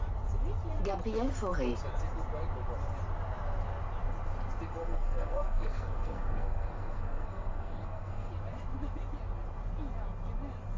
Agn s at work Gabriel Foré RadioFreeRobots